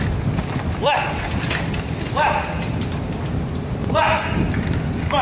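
Hoofbeats of a single pony pulling a carriage over soft footing, under four short, high voice calls spaced a second or more apart.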